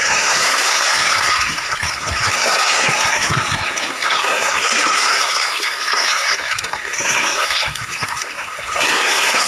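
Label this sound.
water splashing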